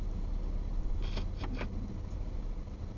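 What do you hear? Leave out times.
Low, steady rumble of a vehicle driving on a rough dirt road, heard from inside the cab.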